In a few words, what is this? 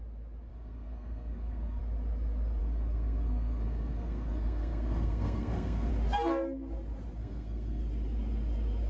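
train horn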